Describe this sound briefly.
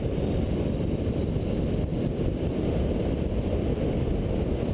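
Loud, steady rush of airflow over the microphone of a camera mounted on an A.I.R. Atos VR rigid-wing hang glider in engineless gliding flight. A deep, even wind noise with no engine in it, though it resembles one.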